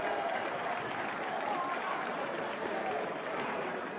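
Studio audience applauding steadily after a correct answer is confirmed, with a few voices in the crowd.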